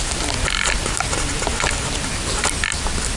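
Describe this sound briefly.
Handling noise picked up by a model airplane's onboard camera as the plane is carried by hand: irregular scraping, crackling and clicking.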